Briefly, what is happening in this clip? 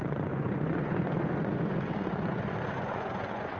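Small motor scooter engine running steadily.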